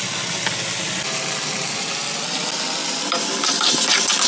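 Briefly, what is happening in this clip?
A spoon scraping and clinking in a pan as chicken masala gravy is stirred, over a steady sizzle of frying. The scrapes and clicks come irregularly.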